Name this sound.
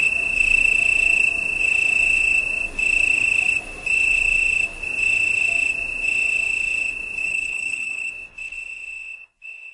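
cricket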